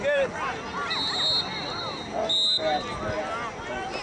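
Referee's whistle blown twice, a shorter, fainter blast about a second in and a louder one past the middle, over shouting voices of players and spectators.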